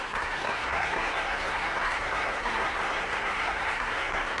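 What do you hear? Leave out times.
Audience applauding.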